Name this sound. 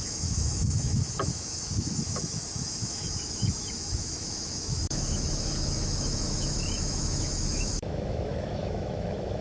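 insects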